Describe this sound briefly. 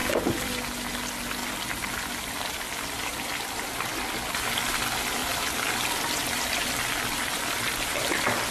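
Sweet chili sauce sizzling steadily in a metal wok as it reduces and thickens.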